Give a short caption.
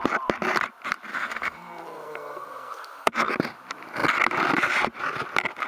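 Knocking, scraping and splashing as a camera and hands move among rocks in shallow creek water while trying to grab a crawfish.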